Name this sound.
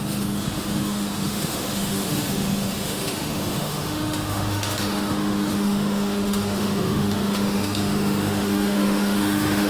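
lawn mower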